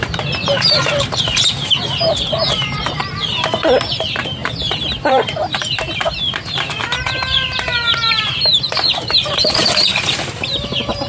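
Chickens feeding: chicks peeping steadily in short, falling, high chirps while hens cluck, with beaks tapping on the feed basin. A short noisy scuffle comes about nine seconds in.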